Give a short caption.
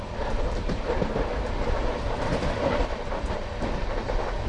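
Saraighat Express passenger train running at speed, heard from on board: a loud, steady rumble and rattle of the wheels on the rails.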